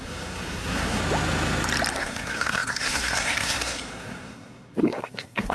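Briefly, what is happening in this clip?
Water trickling and gurgling.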